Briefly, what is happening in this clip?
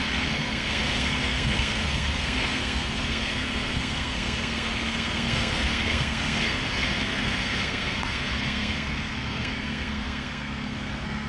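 ATV engine running steadily on a gravel trail.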